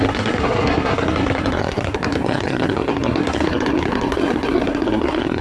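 Space Shuttle Discovery's rocket exhaust in ascent, solid rocket boosters and main engines burning together: a loud, steady rumble shot through with dense, ragged crackle that does not let up.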